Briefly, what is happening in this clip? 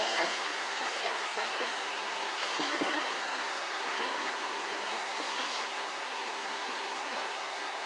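River water running over shallow riffles past bridge piers and fallen logs: a steady rushing noise.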